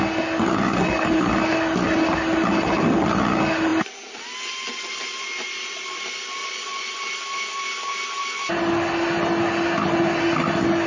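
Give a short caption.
Electric hand mixer whipping egg whites and sugar into meringue at high speed: a steady motor whine with the beaters rattling in the bowl.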